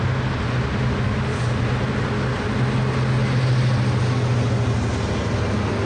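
Diesel train engine running with a steady low drone over track rumble, swelling slightly midway, with a brief hiss about one and a half seconds in.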